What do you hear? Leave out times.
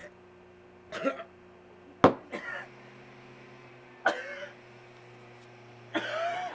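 A man choking on an apple, with a few short coughs and gasps, one of them sharp and loud.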